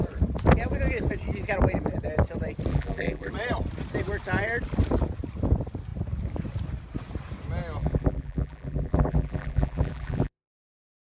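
Wind buffeting the microphone on an open boat at sea, with people's voices calling out over it. The sound cuts off abruptly near the end.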